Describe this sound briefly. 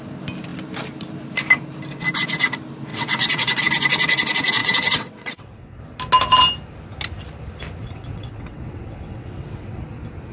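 Hacksaw cutting steel held in a bench vise.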